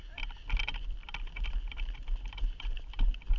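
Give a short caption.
Footsteps crunching in packed snow: a few slow steps.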